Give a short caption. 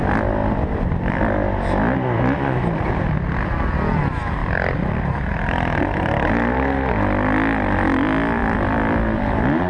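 Motocross bike engine heard from the rider's helmet, revving up and dropping back over and over as the bike accelerates, shifts and rolls off around the track.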